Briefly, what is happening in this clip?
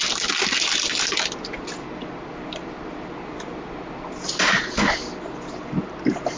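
A stack of trading cards being shuffled by hand, the cards sliding and slapping against each other in two long crackly stretches.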